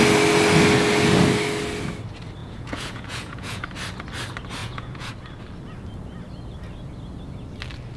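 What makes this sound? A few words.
pressure washer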